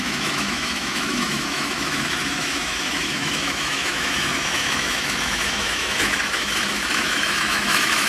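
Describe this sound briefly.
Plarail battery-powered toy train running around its plastic track, its small electric motor and gears whirring steadily on the rails.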